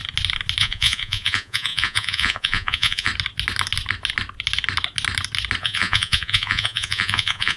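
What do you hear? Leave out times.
Continuous typing on a TGR GSK x Mechlovin 910 mechanical keyboard with factory-lubed HMX Jammy linear switches in an O-ring-mounted aluminum plate, under GMK keycaps.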